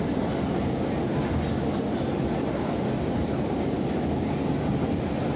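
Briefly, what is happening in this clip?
A vintage BMT AB Standard subway car running along the track, heard from inside the car with its windows open: a steady rumble of wheels on the rails and the car's running gear.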